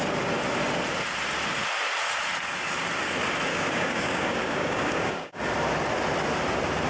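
Steady vehicle and street noise, a dense rumbling hiss with a faint steady low hum, briefly cut out about five and a half seconds in.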